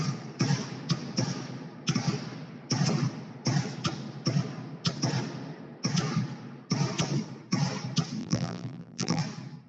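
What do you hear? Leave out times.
Footballs bounced on hard floors and caught in goalkeepers' hands, several players at once over a video call.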